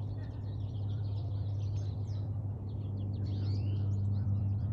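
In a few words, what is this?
airplane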